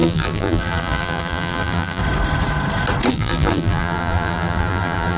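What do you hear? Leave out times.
Sony TC-KA3ES cassette deck's transport keys clicking in quick pairs, three bursts in all, over the faint steady whir of the tape mechanism winding as the tape is cued.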